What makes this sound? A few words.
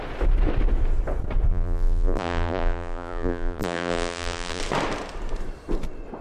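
fireworks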